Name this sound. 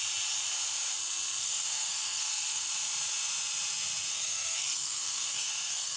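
rotary tool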